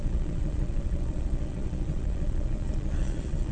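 Ford Fiesta 1.4 TDCi straight-four turbo-diesel idling with a steady, fast low pulsing, heard from inside the cabin. It is running lumpy with its number two injector unplugged, the sign of faulty injectors or injector wiring.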